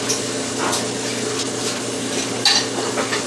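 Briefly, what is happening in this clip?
Dishes being washed by hand at a kitchen sink.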